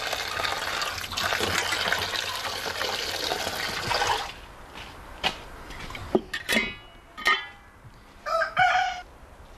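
A rush of running water for about four and a half seconds, then farmyard chickens: a rooster crows about six and a half seconds in and a hen gives short calls near the end, with a few sharp knocks between.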